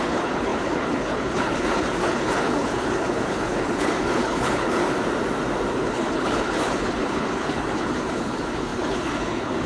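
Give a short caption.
R32 subway train running through the station at speed without stopping.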